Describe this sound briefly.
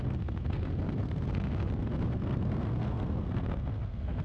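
Rushing freefall wind buffeting a hand-held action camera's microphone during a tandem skydive: a loud, steady roar heaviest in the low end.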